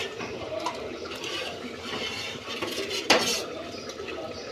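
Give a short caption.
Steel spoon stirring milk in a steel pot, scraping and clinking against the sides, with about five sharper metal clanks at uneven intervals. The milk is being curdled with vinegar water to make chhena.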